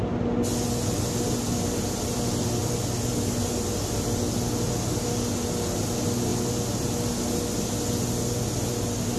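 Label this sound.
spray gun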